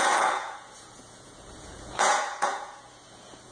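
Sharp whacks from a child's plastic toy bat being swung and striking something hard: two loud hits about two seconds apart, the second followed a moment later by a lighter knock.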